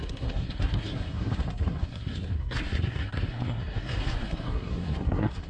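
Wind buffeting a GoPro's microphone during a fast mountain-bike descent, with the tyres crunching over sand and loose stones and the bike rattling. A brief louder hiss comes about two seconds in.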